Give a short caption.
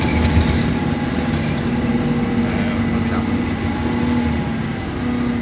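Inside a Plaxton Centro bus on the move.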